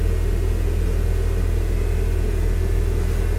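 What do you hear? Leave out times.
Steady low background hum with no other sound.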